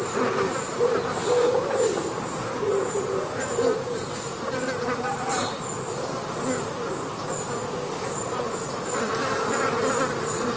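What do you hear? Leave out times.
Common green bottle flies buzzing as they fly in and around a crowded cluster.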